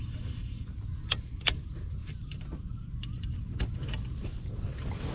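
Fishing rod and baitcasting reel being handled in a kayak: a few sharp clicks and light clacks, the two loudest close together about a second in, over a low steady rumble.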